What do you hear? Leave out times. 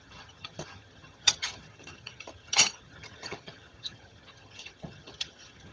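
Irregular light clicks and taps of a metal pick, a screwdriver and small parts against a plastic drill housing and the tabletop.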